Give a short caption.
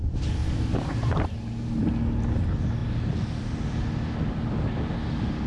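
Rigid inflatable boat running at speed: wind buffeting the microphone over the steady hum of its outboard motor and the rush of water along the hull.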